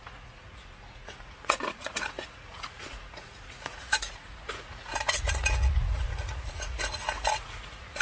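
Small aluminium camping cook pots clinking and scraping against each other as they are pulled out of a mesh bag and separated, in scattered clinks with a busier run of clatter and handling noise about halfway through.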